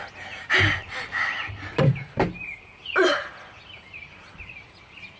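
Two sharp knocks on the wooden boards of a playground fort deck about two seconds in, as a boy hauls himself up onto it, with short wordless vocal sounds from him before and after. Faint bird chirps near the end.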